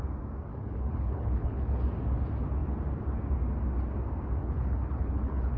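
Steady low rumble of background noise, with no distinct events.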